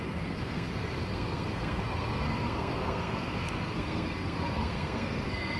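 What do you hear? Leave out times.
Antonov An-124's four Progress D-18T turbofans running steadily during an engine run-up while the aircraft holds lined up on the runway: a steady jet rumble with high whining fan tones, slowly getting a little louder.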